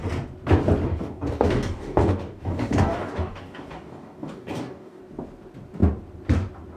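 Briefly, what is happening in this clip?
Irregular wooden knocks and clunks, many of them, as a wooden cabinet is handled and moved about.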